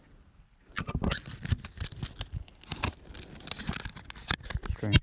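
Close handling noise from an action camera being held and fumbled: irregular knocks, rubs and rustles against its microphone, starting about half a second in.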